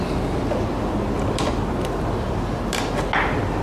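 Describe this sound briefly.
Pliers working a hose clamp on a power-steering hose, giving four sharp metallic clicks.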